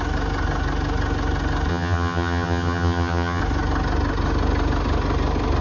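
Forklift engine running steadily as the forklift lifts a load.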